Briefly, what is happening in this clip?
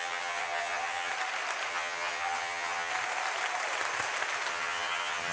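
A large audience applauding, steady sustained clapping throughout.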